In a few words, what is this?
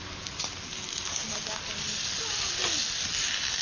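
sizzling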